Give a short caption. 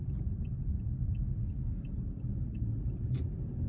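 Car interior while driving.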